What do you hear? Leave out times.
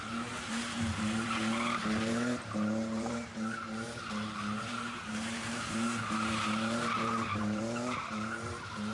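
BMW E30 coupe doing donuts, its tyres squealing steadily as it slides. The engine revs up again and again in rising pulls and is held high, with brief dips in between.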